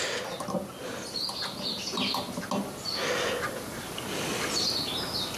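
A few small clicks and rustling of hands working push-on connectors and wires on a microwave magnetron's filament terminals, with birds chirping faintly in the background.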